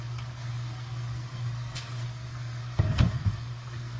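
Steady low hum in a kitchen, with a faint click about two seconds in and a cluster of dull knocks about three seconds in.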